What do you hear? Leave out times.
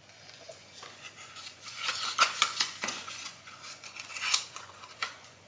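Cardboard packaging being handled.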